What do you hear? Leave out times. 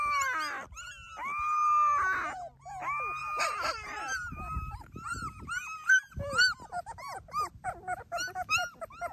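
Three-week-old Labrador retriever puppies whining and crying.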